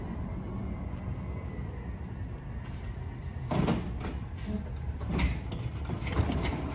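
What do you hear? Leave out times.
Natural-gas side-loader garbage truck with its hydraulics whining.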